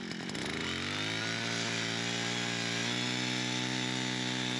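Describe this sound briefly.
A small petrol engine revs up and holds at high, steady revs.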